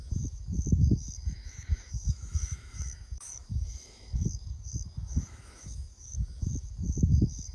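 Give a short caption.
Insects chirping in a steady, high-pitched, evenly pulsing trill, with irregular gusts of wind rumbling on the microphone.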